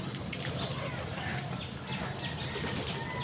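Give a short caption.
A flock of house crows moving about on a concrete surface, with wingbeats now and then and faint short calls and clicks over a steady low hum.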